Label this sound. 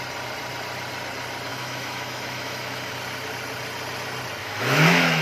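car engine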